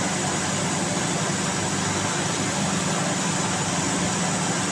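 An engine running steadily at idle, with an even hiss over it.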